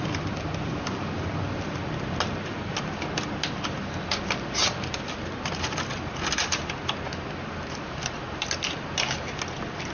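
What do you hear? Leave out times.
Irregular light clicks and taps of plastic laptop parts and cables being handled as wires are fed through the opened chassis of a Dell Inspiron 1525 laptop.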